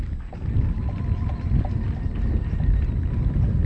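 Wind buffeting an outdoor microphone: a steady, loud low rumble, with a few faint, short tones in the background.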